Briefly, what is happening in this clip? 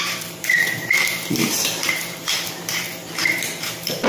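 Gloved fingers rubbing and crumbling seasoning over a dish of sliced vegetables.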